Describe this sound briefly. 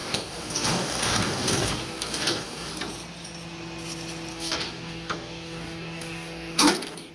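Tilt-and-load flatbed tow truck pulling a 20 ft steel shipping container up onto its tilted bed: the truck's engine and winch run steadily under frequent clanks and bangs of steel on steel.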